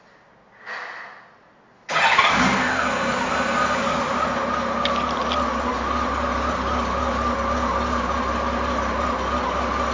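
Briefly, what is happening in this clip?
1998 Honda Gold Wing SE's 1520 cc flat-six engine being started.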